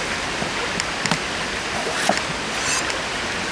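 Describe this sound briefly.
Kitchen knife chopping peeled potatoes on a cutting board.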